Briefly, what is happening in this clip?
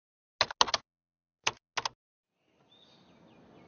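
Four sharp clicks in two quick pairs, like keyboard or typewriter keystrokes, in dead silence.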